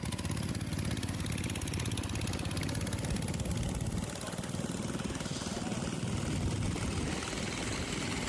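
Small engine of a drag mini bike running close by, a rapid, even stream of exhaust pulses that dips briefly about three and a half seconds in.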